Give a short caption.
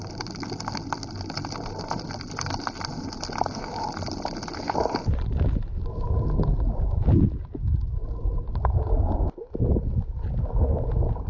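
Water gurgling and sloshing around an action camera while snorkeling.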